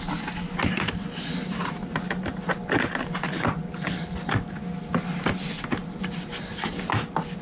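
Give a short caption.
Plastic bottom cover of an HP Omen laptop being pressed down by hand, its clips snapping into place with a series of sharp clicks.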